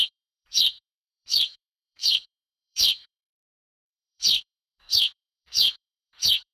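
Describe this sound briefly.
Eurasian tree sparrow chick giving begging calls to its parent.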